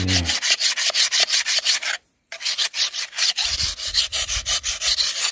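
Sickle blade being sharpened on a wet whetstone: quick back-and-forth scraping strokes, several a second, with a short break a little over one and a half seconds in.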